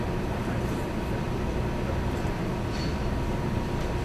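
Steady low rumble and hiss of room background noise with a faint constant hum, and a faint tick about three seconds in.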